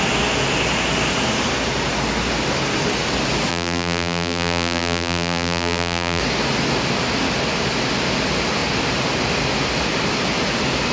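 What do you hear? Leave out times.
Steady, even rushing of water running in an indoor atrium's rock stream and pond water feature, with no other events.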